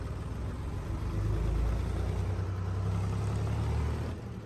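Ford 3600 tractor's three-cylinder engine running as the tractor is driven. The engine gets louder about a second in and eases back near the end.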